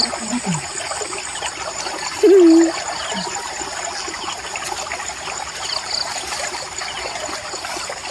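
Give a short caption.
Tall grass and weeds rustling as someone wades through them and plucks leaves, over a steady high buzz of insects with short repeated chirps.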